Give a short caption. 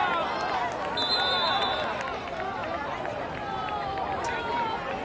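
Football crowd in the stands, many voices talking and shouting over one another.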